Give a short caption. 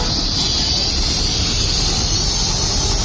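Double-piston air compressor driven by a 1 HP single-phase electric motor, running steadily: an even low hum with a strong hiss over it.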